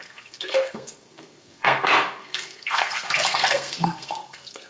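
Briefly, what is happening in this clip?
A faint, quick run of short scraping strokes, a safety razor going over stubble on the neck.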